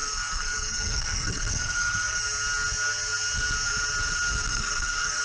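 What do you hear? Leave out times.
The twin electric motors and propellers of an RC Aero Commander model plane run at a steady part throttle, a loud level whine, on a battery close to the speed controller's low-voltage cutoff. Wind rumbles on the microphone underneath.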